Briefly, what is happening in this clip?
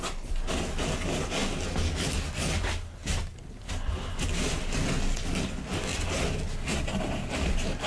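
Rustling and scraping of packing being handled: plastic-bagged pieces moved about and thick foam insert layers shifted and lifted in a box.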